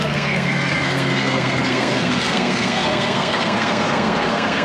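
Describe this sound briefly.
Blue Angels F/A-18 Hornet jets flying past in formation: loud, steady jet engine noise.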